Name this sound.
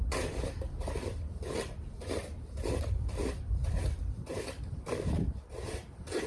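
snow digging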